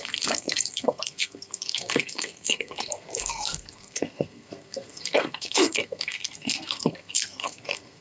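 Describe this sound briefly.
Close-miked chewing and wet smacking of soft, gelatinous braised pig's trotters: irregular squelches and mouth clicks, with a faint steady hum underneath.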